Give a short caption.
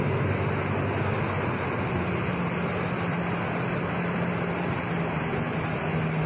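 Jet ski engine running at a steady cruising speed while towing a wakeboarder, its hum holding one even pitch, over a constant rush of churning water and spray from the wake.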